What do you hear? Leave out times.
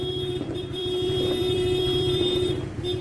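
A horn blowing in long held blasts with a few short breaks, over the low steady running of an idling motorcycle-type engine.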